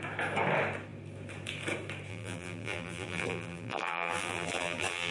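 Cardboard box being opened by hand: sharp knocks and small scrapes on the box, then, about three and a half seconds in, a loud ripping stretch of about a second and a half as packing tape and cardboard are torn open.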